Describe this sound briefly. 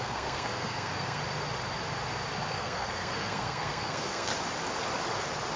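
Rainforest ambience: an even hiss with a thin, steady high insect tone, and a few faint clicks.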